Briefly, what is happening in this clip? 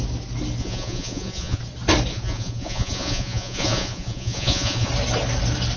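Dog chewing and licking up broccoli: irregular wet smacking and crunching mouth sounds.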